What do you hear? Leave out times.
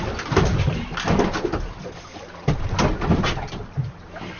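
Water slapping and splashing against the side of a small boat, with wind on the microphone; a hooked fish splashes at the surface beside the hull.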